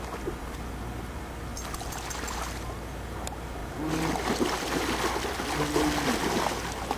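Shallow lake water splashing and trickling as a dog wades through it, getting louder about halfway through, with two short low tones in the middle.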